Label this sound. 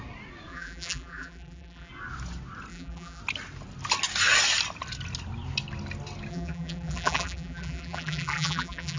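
water splashing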